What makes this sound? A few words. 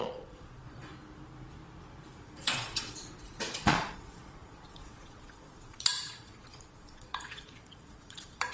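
spoon and bowl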